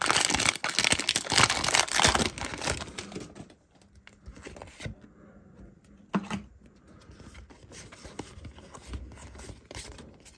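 Foil Pokémon booster pack wrapper being torn open and crinkled for about four seconds. Then quieter handling of the cards follows, with one light tap about six seconds in.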